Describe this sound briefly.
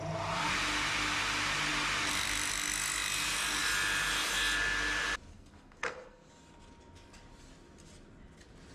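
Electric mitre saw spinning up and cutting through a skirting board.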